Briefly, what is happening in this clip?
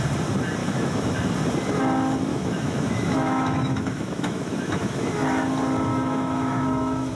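South Shore Line electric commuter train running along the rails with a steady rumble.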